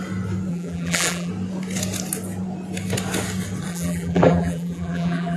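A kitchen knife scraping and cutting through a piece of yellow pumpkin, quiet, with a few small clicks and a sharper knock about four and a half seconds in. A steady low hum runs underneath.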